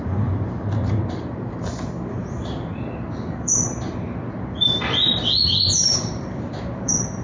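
A moulting caged songbird calling in short, sharp chirps: one about three and a half seconds in, a quick run of several falling call notes a second later, and a last chirp near the end.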